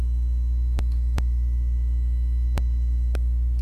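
Steady low electrical hum, with a few faint clicks scattered through it.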